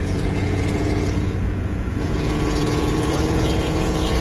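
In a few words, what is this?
car engine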